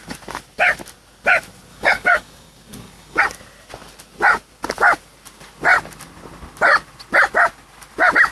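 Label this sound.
dog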